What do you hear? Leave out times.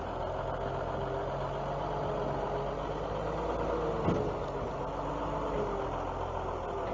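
Diesel engine of an M816 6x6 military wrecker truck running.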